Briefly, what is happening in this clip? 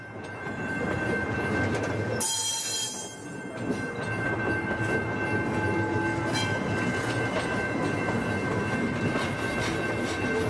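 Double-stack intermodal container cars rolling past close by, the wheels rumbling on the rails with a steady high-pitched wheel squeal held throughout.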